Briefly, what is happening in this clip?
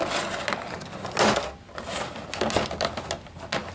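Clear plastic blister tray crackling and clicking as the ties holding a toy robot figure and its weapons are cut and pulled free.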